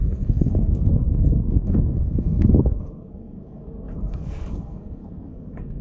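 Wind buffeting the microphone as a loud, uneven low rumble. It eases off about two and a half seconds in, and a few faint clicks are heard through it.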